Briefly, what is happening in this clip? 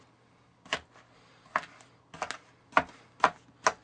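Blue plastic sand-cutter tool chopping down through a loaf of moldable play sand onto a cutting board.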